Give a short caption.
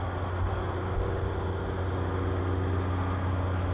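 Truck traffic on Interstate 40 heard from a short distance.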